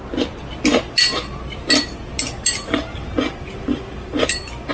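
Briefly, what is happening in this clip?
A person eating instant ramen close to the microphone: a run of short, wet chewing and lip-smacking clicks.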